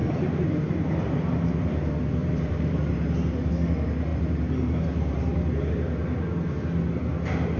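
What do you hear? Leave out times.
Steady mechanical hum of a Metrocable aerial cable car system, its drive and cabins running continuously, with voices talking faintly in the background.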